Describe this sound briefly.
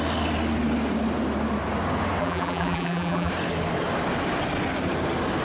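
Road traffic of heavy vehicles, a truck and tour buses, going by close: diesel engines running with tyre noise. The engine note rises and falls several times as the vehicles pass.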